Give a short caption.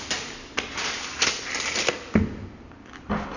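Hand tools and a loose oak threshold being handled on a hardwood floor.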